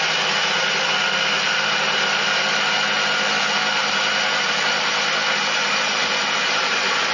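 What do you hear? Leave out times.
Black+Decker corded jigsaw running steadily, its blade cutting through a thin plywood sheet without pause.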